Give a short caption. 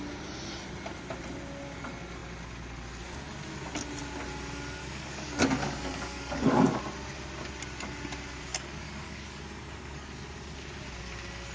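Caterpillar 319D hydraulic excavator's diesel engine running steadily.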